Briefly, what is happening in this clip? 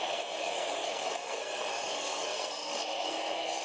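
A TNT TC-1040L 10-inch miter saw is running steadily, its spinning blade cutting down through a wooden board.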